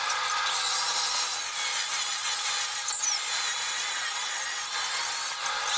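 Handheld angle grinder with an abrasive disc grinding the welded steel rods of a wheel-rim grill: a steady, harsh grinding that starts about a third of half a second in, with a brief break near the end.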